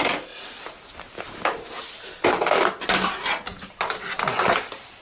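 Plastic diffuser lid being lifted off a fluorescent light fixture's sheet-metal housing, rattling and clattering in a few bursts: one at the start, then two more about halfway through.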